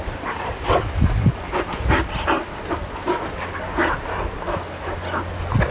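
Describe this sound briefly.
Bernese Mountain Dog puppies play-fighting, panting, with many short, irregular bursts of noise as they wrestle.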